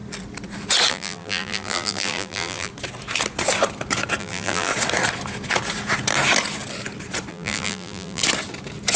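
Cardboard retail box being opened by hand: the paperboard flaps and an inner tray scrape, rub and click against the sleeve in an uneven run of short rustles and scrapes.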